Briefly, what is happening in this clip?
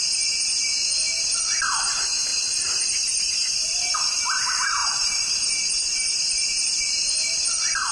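Nature ambience: a steady high-pitched insect chorus.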